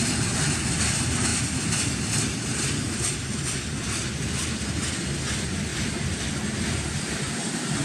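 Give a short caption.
Freight cars rolling past: a steady loud rumble and hiss of steel wheels on rail.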